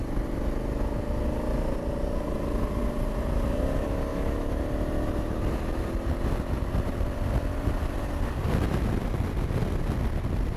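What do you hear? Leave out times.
Honda Africa Twin's twin-cylinder engine pulling under way.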